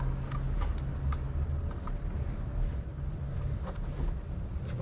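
Scattered light clicks and taps of hands working the timing belt around the cam gears of a 2JZ-GTE engine, a cluster in the first second or so and a few more near the end, over a steady low hum.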